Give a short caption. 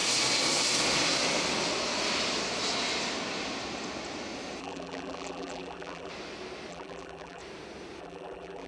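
A Boeing 767-300ER freighter's twin jet engines on final approach, passing low overhead.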